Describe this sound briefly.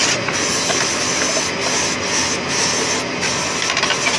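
Rapid back-and-forth strokes of a hand sharpening tool scraping along a steel knife blade, one continuous scrape with no breaks.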